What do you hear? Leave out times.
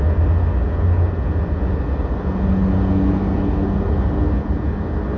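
Low, steady background rumble with no speech.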